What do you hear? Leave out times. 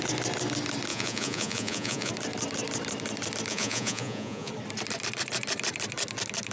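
Rapid, even clicking and rattling from a handheld cleaning tool worked against the carpeted back of a car seat.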